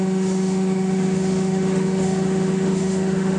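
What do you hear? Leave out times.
1974 Wayne wood chipper running steadily at working speed, with a constant engine-and-drum drone.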